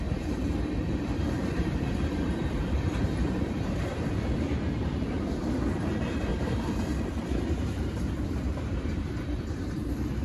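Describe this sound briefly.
Freight cars, including boxcars, a covered hopper and lumber-loaded flatcars, rolling past a grade crossing: a steady rumble of steel wheels on the rails.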